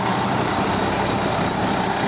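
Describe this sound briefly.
Small engine driving a portable double-blower rice thresher, running steadily at a constant loud level, with the threshing drum and blower fans turning.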